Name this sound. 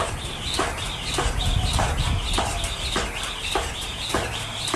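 jump rope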